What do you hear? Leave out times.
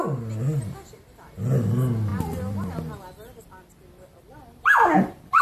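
Dog growling while baring its teeth at another dog, in drawn-out bouts that waver in pitch.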